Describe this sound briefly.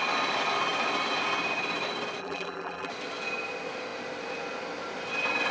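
W class tram wheelset spun by the traction motor on its own axle, a steady whine made of several tones, one of them slowly rising.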